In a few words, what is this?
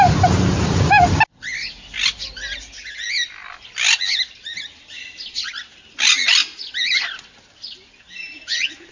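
birds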